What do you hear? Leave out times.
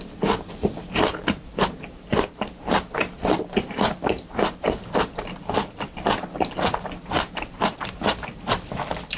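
Close-up crunching of a whole raw white onion being eaten.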